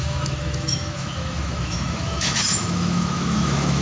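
A steady low mechanical hum, with a short metallic clink about two and a half seconds in as the spark plugs are handled.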